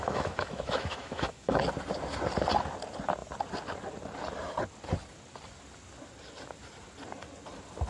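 Copy paper being folded and creased by hand against a tabletop: crackling, rustling and quick taps, busiest in the first half, then only a few light taps.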